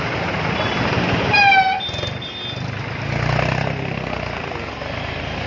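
Street traffic with a vehicle horn giving one short toot about one and a half seconds in, the loudest sound, then a brief higher steady beep. Motorbike engines run close by over a steady wash of street noise.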